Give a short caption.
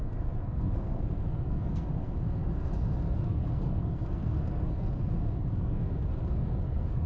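Airbus A350-1000 touching down and rolling out on the runway, heard from inside the cabin: a loud, steady low rumble of wheels and engines that starts suddenly at touchdown.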